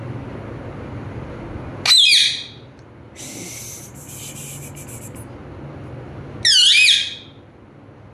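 Rose-ringed (Indian ringneck) parakeet giving two loud, shrill calls about four and a half seconds apart, each bending in pitch. A quieter rasping, hissing noise comes between them.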